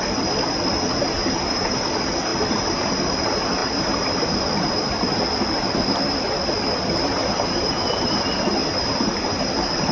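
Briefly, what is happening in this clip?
Outdoor forest ambience: the steady rush of a running stream under a continuous high-pitched insect drone, with a few faint bird chirps.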